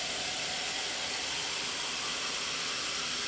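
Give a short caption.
Kitchen mixer tap turned on full, water running steadily into a drinking glass with a hiss.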